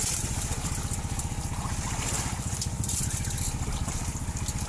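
Boat's engine running steadily with a fast, even chugging, and one sharp knock a moment after the start.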